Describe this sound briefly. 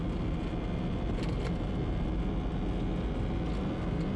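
Steady road and engine noise of a car driving, heard from inside the cabin, mostly a low rumble.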